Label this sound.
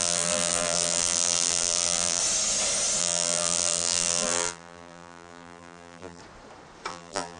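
gas torch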